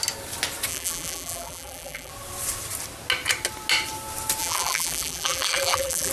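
Metal clinks and clicks of a 3/16 hex key and steel screws against the lathe's steel cross-slide parts while screws are worked loose. A few sharp clinks come a little before halfway and again later, some leaving a brief metallic ring.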